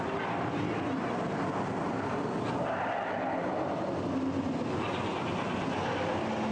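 Steady, loud rumbling and hissing of the attraction's volcano and lava effects, with no break.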